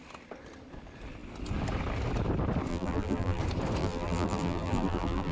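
Mountain bike riding fast over a loose, rocky trail: tyre noise and the rattle of the bike over stones, with wind buffeting the microphone. It is fairly quiet with a few ticks at first, then gets much louder about one and a half seconds in and stays loud.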